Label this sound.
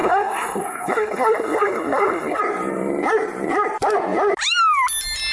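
dog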